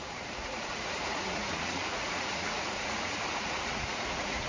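Water gushing from the station's filling pipe into the ballast tank of a Victorian water-balance cliff-railway car, a steady rushing pour that builds over the first second. The tank is being filled to make the car heavy enough to descend and haul the other car up.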